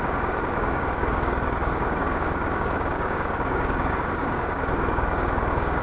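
Truck engine idling with a steady, even drone.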